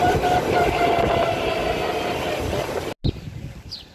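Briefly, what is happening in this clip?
Renault Twizy electric car driving, heard from inside its small open-sided cabin: road and wind noise under a high electric-motor whine that drifts slowly down in pitch as the car slows.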